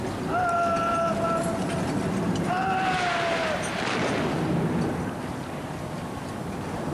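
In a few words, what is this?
drill commands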